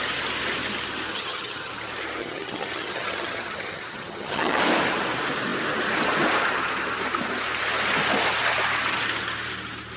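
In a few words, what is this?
waves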